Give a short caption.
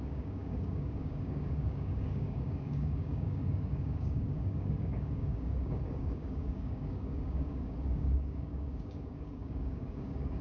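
Steady low rumble of a moving train heard from inside the carriage: wheels and running gear on the rails, holding an even level throughout.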